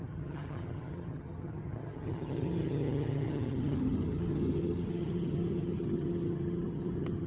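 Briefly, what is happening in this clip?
Road traffic.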